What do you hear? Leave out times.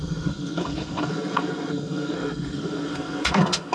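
A few sharp clicks and knocks at an iron wood stove.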